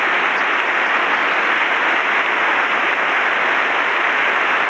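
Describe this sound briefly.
A large audience applauding in one long, unbroken round, the clapping of hundreds of hands blending into a steady, even roar of applause.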